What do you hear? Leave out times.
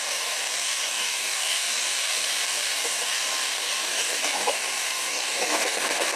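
Garden hose spray nozzle hissing steadily as its spray of water patters into a plastic wading pool.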